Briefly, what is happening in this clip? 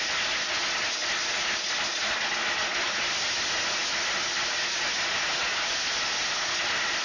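Electric two-inlet corn sheller running under load, stripping kernels from cobs fed in by hand. It makes a loud, steady, dense noise with a faint motor hum beneath.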